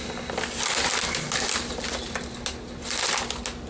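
Plastic crisp bag crinkling in several short bursts as it is handled, just after being opened.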